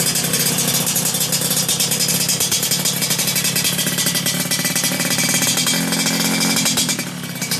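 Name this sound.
motorcycle exhaust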